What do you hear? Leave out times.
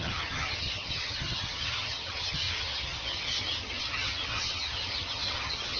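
A large flock of rose-ringed parakeets screeching and chattering: a dense, unbroken din of many shrill overlapping calls, with a low rumble underneath.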